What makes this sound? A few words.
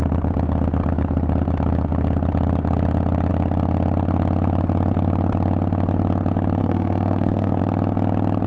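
motorcycle engine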